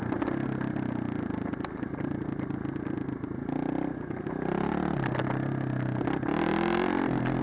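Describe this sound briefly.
Dirt bike engine running as it is ridden, revs repeatedly rising and falling, with scattered clattering from the bike over a rough track.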